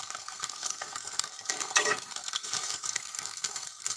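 Beaten egg sizzling as it fries in hot oil in a metal kadai, with a metal slotted spatula scraping and stirring it against the pan. A sharper clink of spatula on pan comes about two seconds in.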